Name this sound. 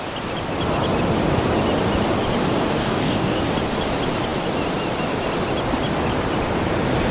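waterfall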